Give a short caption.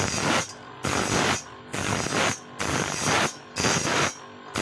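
Spinning grinding disc sharpening the teeth of a steel saw blade.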